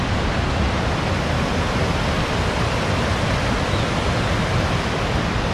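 Steady rushing of water flowing along the concrete headrace canal of a mini hydro power plant.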